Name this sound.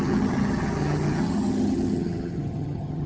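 vehicle convoy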